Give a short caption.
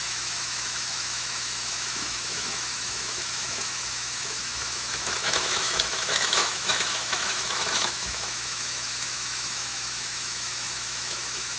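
Pork cutlets frying in a pan on medium heat: a steady sizzle.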